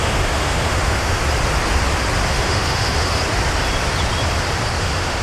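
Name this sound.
outdoor ambience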